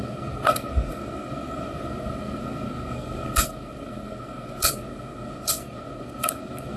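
Sharp plastic clicks and taps, six of them at uneven intervals of about a second, from hands handling the open casing of a Sony WM-FS495 Walkman cassette player. A dull low knock follows just after the first click.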